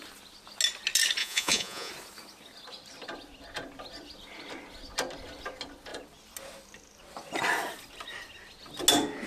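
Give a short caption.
Scattered sharp clicks and knocks.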